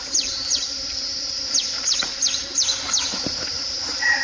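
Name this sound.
rooster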